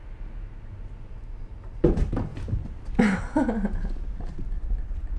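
A sudden thump about one and a half seconds in, then short cat calls falling in pitch, and one more call near the end, as an adult tabby cat and a calico kitten play.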